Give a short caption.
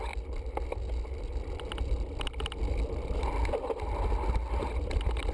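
Mountain bike riding fast along a leaf-covered dirt singletrack, heard from a camera mounted on its handlebar: a steady rumble of wind on the microphone and tyres on the dirt, with frequent knocks and rattles as the bike goes over bumps.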